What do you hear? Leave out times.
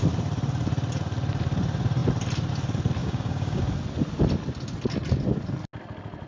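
Small engine of a farm vehicle running steadily as it drives along a dirt road, with a dense low pulsing.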